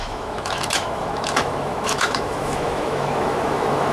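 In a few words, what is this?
air rifle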